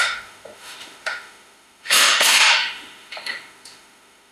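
Light metal clicks and knocks from the Rabaconda tire changer's wider duck head being set on the spoked wheel's rim. There is a louder double clank and scrape about two seconds in, then a few faint ticks.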